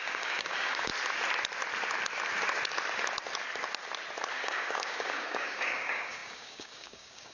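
Audience applauding, the clapping fading away over the last two seconds.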